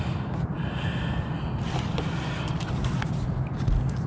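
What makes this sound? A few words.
breathing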